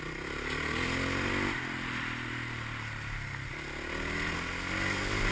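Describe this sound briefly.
Husqvarna 510 SMR supermoto's single-cylinder four-stroke engine, revved up through the gears and eased off again for the corners, pitch rising with each pull and falling at each shift. Wind rush over the onboard microphone swells with speed.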